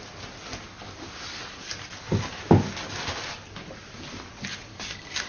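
Griffon puppy scrambling out of its bed and moving across a tiled floor: light ticks and taps of paws and claws on the tiles, with two soft thumps about two and a half seconds in.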